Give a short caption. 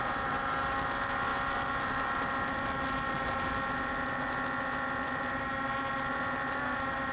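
Walkera Scout X4 quadcopter's electric motors and propellers whining steadily in flight, heard from the onboard camera, with slight wavers in pitch.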